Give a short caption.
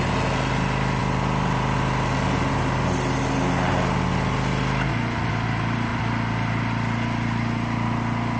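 Small gas engine of a pressure washer running steadily under load, with the hiss of the high-pressure water spray.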